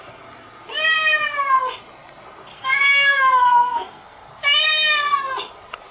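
A long-haired tabby cat meowing three times, each meow about a second long and falling slightly in pitch.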